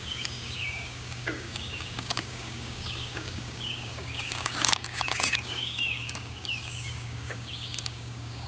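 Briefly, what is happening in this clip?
Several small songbirds singing in the background, with many short high chirps and phrases overlapping.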